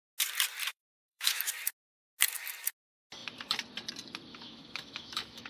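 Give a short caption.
Clicking and clattering of a bicycle frame and metal parts being handled and lifted out of a small car's boot.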